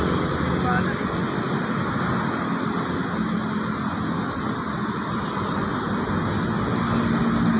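Steady outdoor noise: a low engine hum and rumble under a constant hiss, with no single event standing out.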